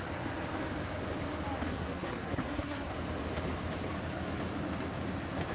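Amtrak Superliner passenger cars of the California Zephyr rolling past at low speed: a steady rumble of wheels on rail with a few faint clicks.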